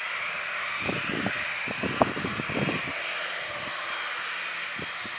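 Boeing 737-800's CFM56 turbofan engines at taxi power, a steady jet rush heard as the airliner taxis and turns onto the runway. Irregular low rumbles and a sharp knock come between about one and three seconds in, with a few more rumbles near the end.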